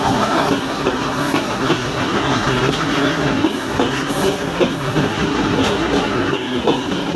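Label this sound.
train carriages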